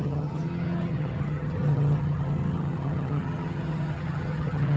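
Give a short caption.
2012 Camaro SS V8 engine pulling the car along, heard from inside the cabin with road and wind noise.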